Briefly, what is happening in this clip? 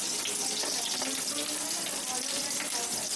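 Chopped garlic and nigella seeds sizzling in hot mustard oil in a steel kadai, stirred with a wooden spatula.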